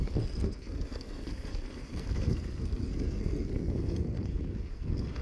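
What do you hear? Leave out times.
Mountain bike riding fast down a rocky trail: a continuous rattle and clatter of the bike over the rocks, with a few sharp knocks, under heavy wind buffeting on the microphone.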